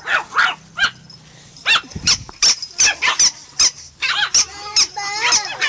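A pack of Yorkshire terriers yapping in quick, high-pitched barks as they play, with longer wavering yelps near the end.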